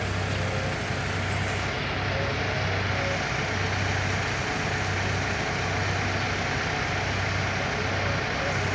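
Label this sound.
crane engine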